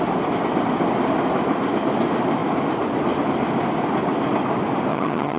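MBTA Orange Line subway train running on surface tracks, a steady, even rolling noise of wheels on rail.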